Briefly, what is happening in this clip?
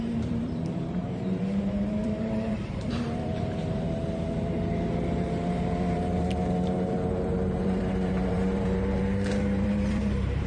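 A motor vehicle's engine running under load.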